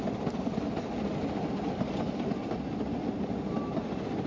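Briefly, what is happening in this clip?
Narrow-gauge steam train passing close by: wooden carriages rolling over the rails with a steady rumble and wheel clatter.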